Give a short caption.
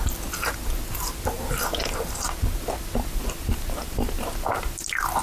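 A person biting into and chewing yakgwa cookies: many short, crisp crunches.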